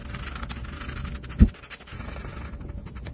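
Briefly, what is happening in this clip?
A wooden stick scrubbing white paste over a watch movement plate in a glass dish.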